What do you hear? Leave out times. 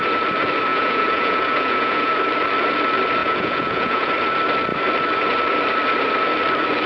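Steady whirring road and running noise from a bicycle in motion, picked up by a camera fixed to the bike, with a constant high whine laid over it.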